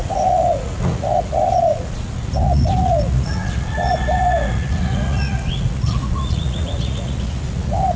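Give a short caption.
Spotted doves cooing.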